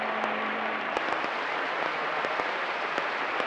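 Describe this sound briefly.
CB radio receiver on channel 28 hissing with static between transmissions.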